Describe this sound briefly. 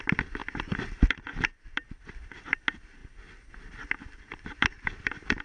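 A dog running through snow, heard from a camera strapped to its harness: a dense, rapid clatter of footfalls, scraping and knocking from the paws and the jostling camera mount.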